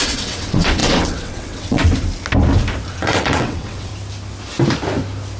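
About six irregular knocks and thuds in a small steel room over a faint steady low hum: footsteps and handling bumps as someone walks through a boat's interior.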